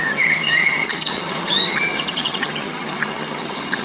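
Small birds singing: short whistled notes and quick sweeping chirps, with a couple of sharper chirps about a second in.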